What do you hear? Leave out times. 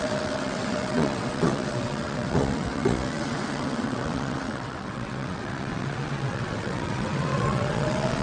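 Seoul Metro electric train pulling away: wheels knock over rail joints a few times while a steady inverter tone fades out.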